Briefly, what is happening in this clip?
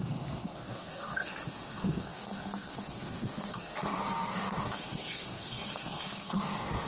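Steady, high-pitched drone of insects in dry forest.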